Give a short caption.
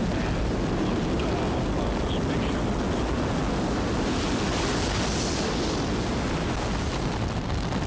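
Space Shuttle Columbia's rocket engines firing at ignition and liftoff.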